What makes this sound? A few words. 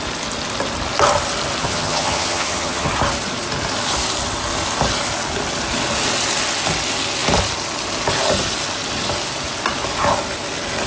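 frying vegetables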